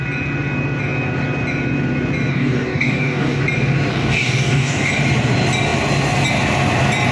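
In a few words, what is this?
commuter train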